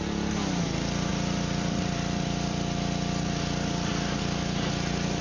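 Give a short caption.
Small gas-engine pressure washer running steadily under load, with the hiss of its water jet.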